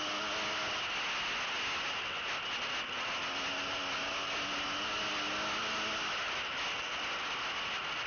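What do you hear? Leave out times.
Dirt bike engine running hard under a rider-mounted camera, with wind rush on the microphone.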